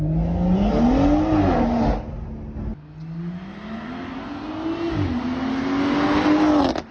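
BMW M140i's turbocharged straight-six with a sports cat and a double resonator delete, revving hard in two short clips: first heard from inside the cabin, then from the roadside. In each clip the engine pitch climbs and then falls off, and the second clip cuts off abruptly near the end.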